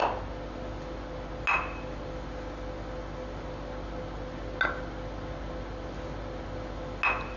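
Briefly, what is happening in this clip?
Wooden mortars struck with pestles as percussion: sparse single knocks of different pitches, each with a brief ring, five in all, the last two in quick succession.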